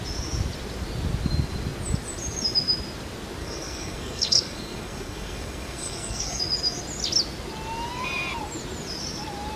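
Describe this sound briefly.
Tawny owls calling: short, faint wavering hoots repeated at intervals.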